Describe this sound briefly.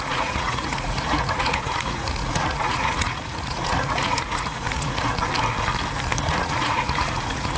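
Dishwasher wash cycle heard from inside the tub: water spraying and splashing steadily against the dishes and walls.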